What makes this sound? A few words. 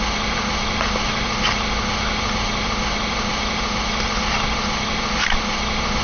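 hum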